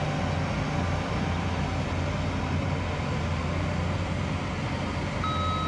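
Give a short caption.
Heavy diesel engines of Shantui crawler bulldozers running steadily under load.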